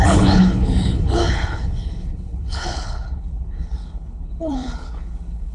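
A young woman breathing heavily in fear: four audible breaths, about one every second and a half, over a low steady rumble.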